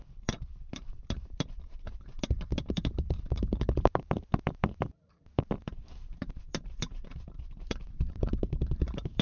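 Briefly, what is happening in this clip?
A wooden tamper pressing and packing kinetic sand in a glass tumbler.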